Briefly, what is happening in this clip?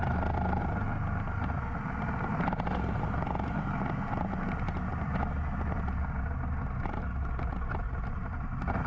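Motorcycle engine running continuously and loudly, a steady low drone with no breaks.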